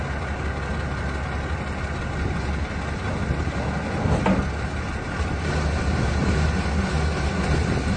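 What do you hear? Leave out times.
Diesel engine of a PTS tracked amphibious transporter running steadily at low speed as the vehicle creeps along the trailer.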